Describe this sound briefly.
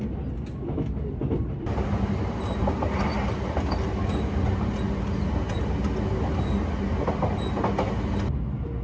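Train running along the track, heard from inside the passenger car.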